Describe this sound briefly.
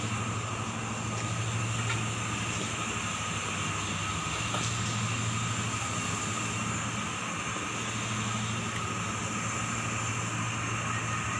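Cable car drive machinery running: a steady low hum with a constant thin whine above it. The hum swells and eases slightly a few times.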